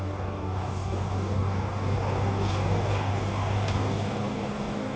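Tractor engine running steadily under load as it drives past pulling a trailed compact disc harrow. The harrow's big serrated discs cutting and throwing soil add a rushing noise that builds to its loudest about midway. Scattered sharp clicks come through at the loudest part.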